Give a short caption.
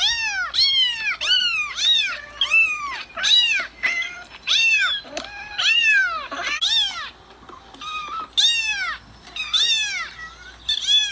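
A cat meowing over and over.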